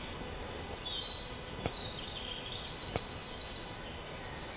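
Birds chirping: runs of quick, high, down-slurred notes, repeated several times a second, faint at first and stronger after about a second. Two faint soft clicks are heard in between.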